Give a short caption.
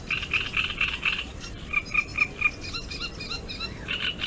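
Frogs calling.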